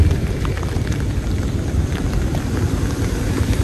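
Steady rain, with scattered drops ticking close by and a low rumble of wind on the microphone.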